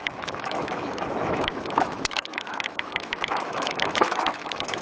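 Mountain bike riding fast down a rough dirt singletrack: tyres crunching over dirt and stones, with a constant clatter of many sharp knocks and rattles as the bike and camera are shaken over the bumps.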